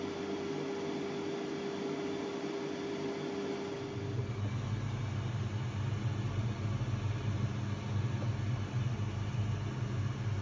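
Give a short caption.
Steady mechanical hum with a held mid-pitched tone and hiss.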